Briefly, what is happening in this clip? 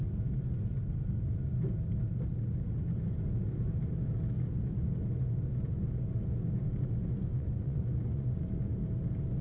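Cabin noise of a Boeing 777-300ER in its takeoff climb: the GE90-115B engines at high thrust give a loud, steady rumble.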